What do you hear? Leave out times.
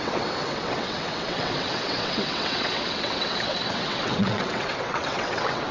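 Steady rushing of a shallow, rocky river, with a faint steady high-pitched whine above it.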